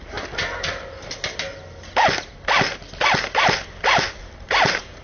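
Airsoft rifle fired in single shots, about six in quick succession. Each shot has a short mechanical whir that falls in pitch.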